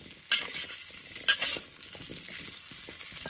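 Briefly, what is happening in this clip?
Pumpkin chunks and garlic frying in oil in a wok with a faint steady sizzle, while a spatula tosses them, scraping against the wok in three short strokes.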